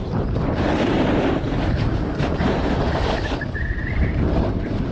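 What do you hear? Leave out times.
Wind buffeting the microphone while a snowboard slides and scrapes over chopped, packed snow, a continuous rushing noise with short scraping bursts as the edges bite.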